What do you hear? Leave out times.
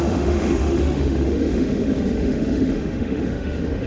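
Union Pacific freight train rolling through a grade crossing.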